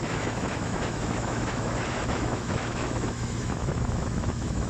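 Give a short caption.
Off-road buggy engine running steadily as the buggy drives across grass, with wind noise on the microphone.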